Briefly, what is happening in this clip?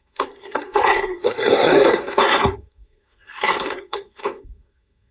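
Ice cubes tumbling out of an ice cube tray and clinking into a glass tumbler.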